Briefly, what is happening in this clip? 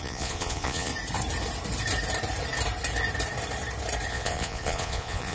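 Loaded bullock cart rolling on an asphalt road: its wooden, metal-rimmed wheels and frame rattle in a steady run of clinks and knocks.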